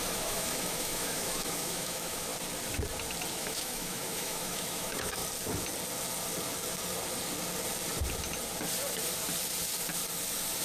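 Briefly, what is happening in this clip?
Beef brisket and udon noodles sizzling as they are stir-fried on a hot griddle, a steady frying hiss throughout.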